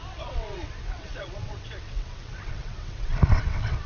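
Distant shouts and calls from across the playing field, rising and falling in pitch, over a low wind rumble on the microphone, with one louder, closer shout about three and a half seconds in.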